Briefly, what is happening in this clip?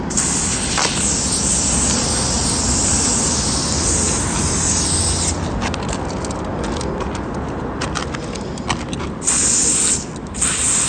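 Aerosol spray-paint can hissing in bursts as paint lines go onto a wall.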